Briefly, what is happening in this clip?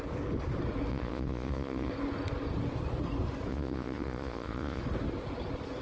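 Riding noise from an electric bike: wind rumbling on the microphone and tyres rolling on asphalt, with a steady motor hum underneath.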